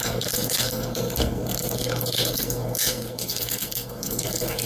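Crinkling and tearing of the small wrapper of an MRE gum packet being opened by hand, in scattered crackles with a sharper snap about three seconds in.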